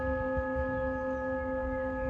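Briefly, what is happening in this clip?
A long ringing tone made of several steady pitches together, slowly fading, like a struck metal bowl or bell ringing down. A low rumble runs underneath.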